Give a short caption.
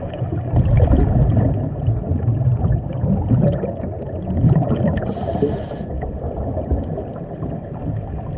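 Scuba breathing heard underwater through a diving regulator.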